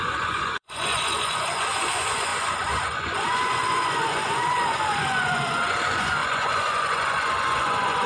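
Off-road 4x4 running in the mud. From about a third of the way in, a whining tone wavers up and down over the engine noise.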